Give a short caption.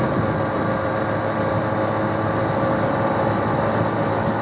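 Small motorcycle's engine running while riding at a steady cruise, with a constant rush of wind and road noise.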